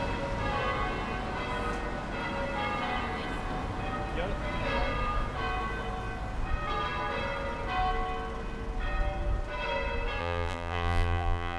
Dame Street, Dublin, Co. Dublin, Ireland - The Sunken Hum Broadcast 112 - Church Bells and City Traffic - 22 April 2013
Christchurch Cathedral in Dublin. Bells, voices, traffic, horsehoofs.